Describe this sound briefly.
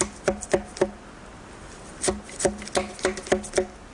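Drawknife working a log held in a sawbuck.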